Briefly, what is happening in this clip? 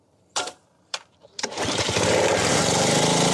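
Honda GCV160 single-cylinder lawn-mower-type engine on a pressure washer being pull-started on choke after a carburetor replacement: a few short clicks from the recoil.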